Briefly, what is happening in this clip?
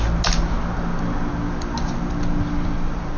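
Scattered clicks of a computer keyboard and mouse, a dozen or so spread unevenly.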